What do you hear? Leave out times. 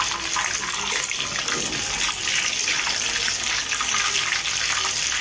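Chicken pieces deep-frying in hot oil in a wok: a steady sizzling hiss with fine crackles.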